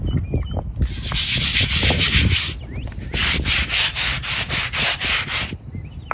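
Stiff-bristle hand scrub brush scrubbing the stone face of a headstone: a steady scrubbing hiss for about two seconds, then quick back-and-forth strokes about four a second, stopping shortly before the end.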